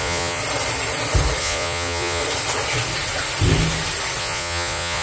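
Kitchen tap running in a steady stream over the sink while hands are washed under it, with a couple of soft knocks.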